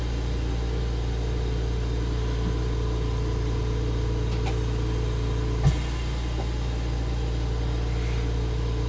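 Steady low electrical hum of room background noise, with faint clicks of small plastic model parts being handled and a single soft bump about five and a half seconds in.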